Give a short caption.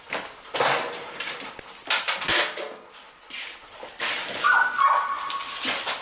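A dog moving about a workshop.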